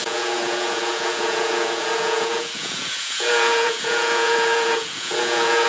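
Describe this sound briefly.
Angle grinder with a sanding disc sanding a wooden cylinder that spins in a corded drill: a steady high whine with sanding hiss, dropping off briefly several times as the disc eases off the wood and comes back.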